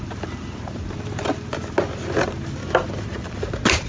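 A cardboard ornament box being handled and opened by hand: five or so sharp clicks and taps of the card, the loudest just before the end.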